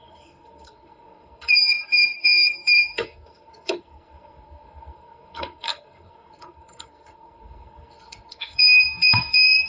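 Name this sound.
buzzer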